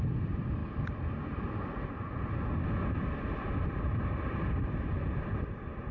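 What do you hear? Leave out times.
Boeing 737-700's jet engines rumbling steadily during the landing roll-out just after touchdown, with wind buffeting the microphone.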